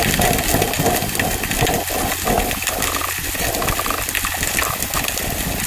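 Underwater noise picked up by a camera in its housing: a steady wash of water with many scattered clicks and crackles.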